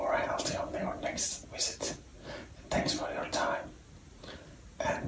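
Soft whispering in short phrases with pauses between them.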